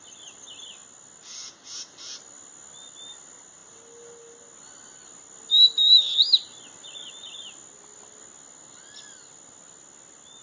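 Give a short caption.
Bird calls.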